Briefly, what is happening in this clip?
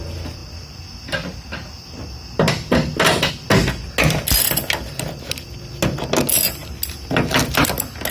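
Irregular clicks, clanks and knocks of tools and car parts being handled as the engine bay of a crashed Mazda CX-9 is stripped, such as the air intake duct being pulled off. They come in busy clusters with quieter gaps between.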